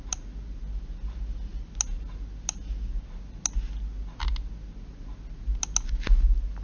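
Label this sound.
computer mouse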